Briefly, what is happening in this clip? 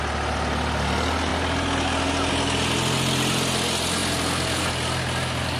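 Sonalika DI 47 RX tractor's diesel engine running steadily as it hauls a trolley loaded with mud over a dirt track.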